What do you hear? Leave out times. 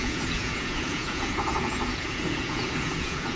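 A huge flock of starlings flying close by in a murmuration: a steady rushing noise of countless wingbeats.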